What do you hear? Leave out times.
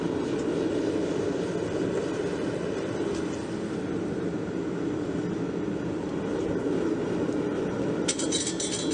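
Small gas forge's burner running with a loud, steady rush of flame.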